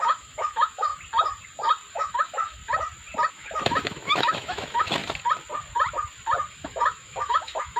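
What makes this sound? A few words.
waterhen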